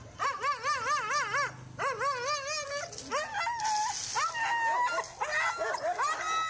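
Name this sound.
dog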